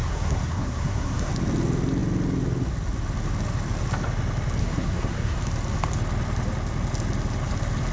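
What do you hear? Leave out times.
BMW R1200GSA's boxer-twin engine running at idle as the bike creeps along at walking pace.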